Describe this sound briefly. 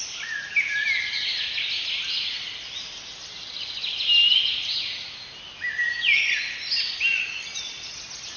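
Small songbirds chirping and singing in quick, repeated clusters of short high notes and trills, over a faint steady outdoor background noise.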